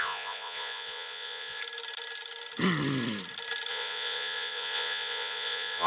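Alarm clock bell ringing steadily and without a break. About three seconds in, a short sound slides down in pitch over it.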